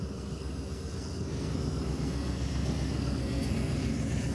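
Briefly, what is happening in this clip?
ZCU-30 diesel-electric locomotive passing close with its engine running loud.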